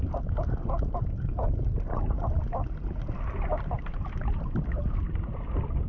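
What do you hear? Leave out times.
Seawater sloshing and gurgling close around the microphone, muffled, over a steady low rumble of water movement.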